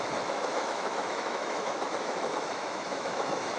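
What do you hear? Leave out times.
Freight train crossing a steel girder railway bridge.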